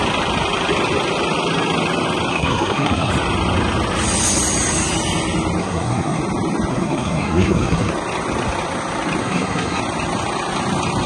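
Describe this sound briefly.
Volvo FM420 tractor unit's 13-litre six-cylinder diesel idling steadily.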